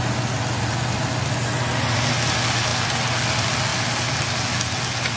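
Ground chicken sizzling as it browns in a nonstick skillet: a steady frying hiss, with a few faint clicks of a wooden spoon stirring in the pan.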